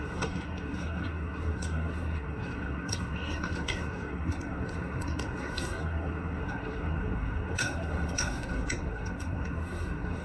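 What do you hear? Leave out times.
Eating sounds: chewing, with scattered sharp clicks of cutlery against a dish.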